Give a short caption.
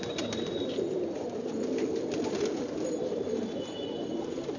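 A loft full of domestic pigeons cooing continuously, many birds overlapping into a steady low warble. Scattered sharp clicks and a few faint high chirps sound over it.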